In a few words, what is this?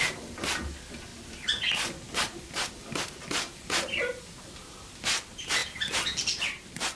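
water mister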